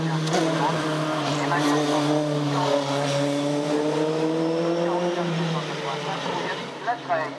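Race car engine running hard during a hillclimb run, heard across the valley. Its note holds steady, climbs slightly, then drops away about five and a half seconds in, with spectators' voices over it. The sound cuts off abruptly just before the end.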